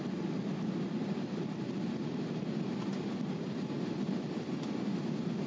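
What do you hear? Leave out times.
Steady rumble of a twin-engine jet airliner, heard from inside the cabin: engine and airflow noise during the descent on approach to landing.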